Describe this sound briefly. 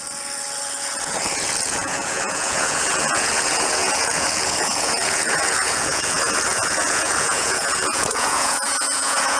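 Helicopter hovering close by during a hot pickup.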